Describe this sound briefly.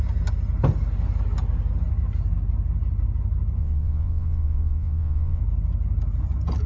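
1972 Dodge Charger's engine rumbling steadily while cruising at low speed, heard from inside the cabin.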